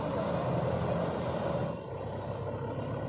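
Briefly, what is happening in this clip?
Mahindra 585 DI tractor's diesel engine running steadily as the tractor tries to drive out of deep mud, its rear wheel spinning.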